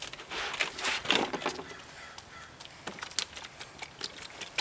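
Sharp clicks and knocks of hard plastic as a child's hands work the pull-out drawer of a plastic play table, with a longer, denser rattling stretch about half a second in.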